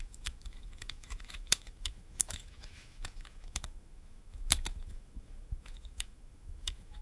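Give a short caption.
Keys on a Cherry MX mechanical keyboard being pressed in an uneven, unhurried pattern.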